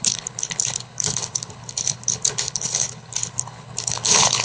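A plastic wrapper crinkling and tearing as hands work at it, in many small sharp crackles, with a louder rustle near the end.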